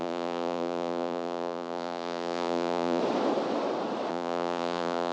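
Gentle ocean waves, a faint steady rush of surf that swells slightly about halfway through.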